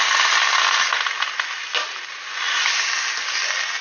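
Water sizzling and crackling on a hot electric coil burner under a wet saucepan: a steady hiss with sharp clicks, one near the start and one about two seconds in.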